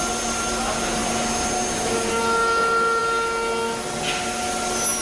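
CNC wood router spindle running and cutting wood: a steady, dense machining noise with several steady whining tones that come and go. Near the end a high whine falls steadily in pitch.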